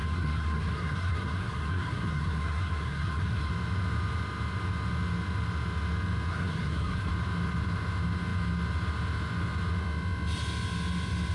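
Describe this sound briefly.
Cab of a BB 27300 electric locomotive running at speed.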